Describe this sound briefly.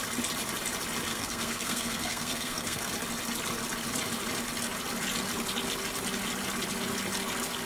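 Water running from a tap into a bathtub.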